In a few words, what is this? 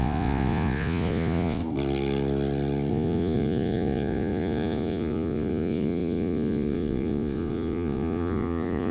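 motorcycle engine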